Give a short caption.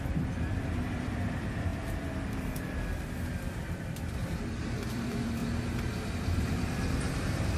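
Interior of a Scania K230UB bus with a ZF automatic gearbox on the move: a steady low engine rumble with a drivetrain whine that slowly rises and falls in pitch, and a few short rattles.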